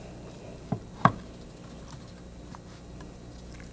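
Two sharp taps a third of a second apart about a second in, then a few faint ticks, from a spice shaker being handled while seasoning meat on a tray. A low steady hum runs underneath.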